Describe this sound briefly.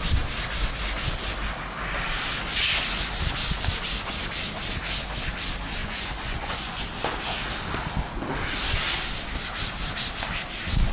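Blackboard duster wiping chalk off a chalkboard in repeated rubbing strokes.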